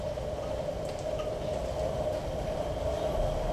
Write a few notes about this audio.
4.7.2008, 9:45, rainy morning, kitchen work, window open, raindrops on scaffold, coffee ready.